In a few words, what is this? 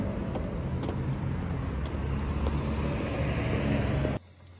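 frying pan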